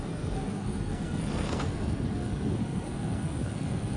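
Steady roar of aircraft engines, with a thin high whine running through it.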